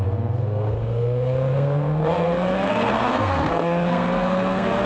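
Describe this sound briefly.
Subaru Forester XT's turbocharged flat-four on a drag-strip pass, heard from on board.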